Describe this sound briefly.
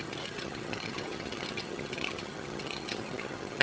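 Small, irregular metallic clicks from a reassembled mechanical clock movement as power is put to its strike-side mainspring, the ratchet click ticking over.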